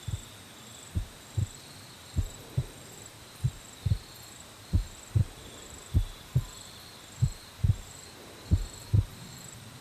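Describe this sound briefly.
Insects chirping steadily in an even, high-pitched pulse.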